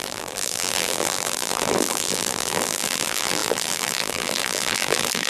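Footsteps crunching through dry leaves and brush, with twigs snapping, on the way down a ditch bank. Near the end comes a louder scraping rush as a foot slips on the slick, muddy bank.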